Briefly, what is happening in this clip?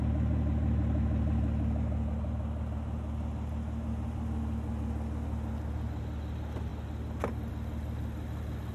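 Aston Martin V12 Vantage S's naturally aspirated 6.0-litre V12 idling steadily, with a deep, even exhaust note.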